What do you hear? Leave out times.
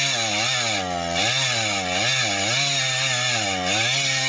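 Stihl MS 461 two-stroke chainsaw cutting into a thick tree trunk under full throttle. The engine pitch dips and recovers again and again as the chain bites into the wood.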